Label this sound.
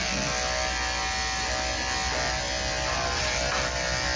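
hair clippers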